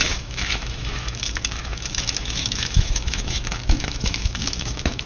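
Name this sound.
gym chalk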